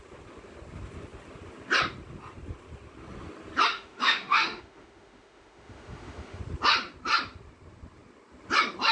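A dog barking in short, sharp barks, about nine in all: one, then a quick run of three, then two, then three more near the end.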